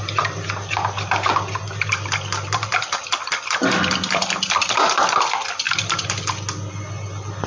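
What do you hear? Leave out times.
Green silicone-coated whisk beating a raw egg in a small ceramic bowl.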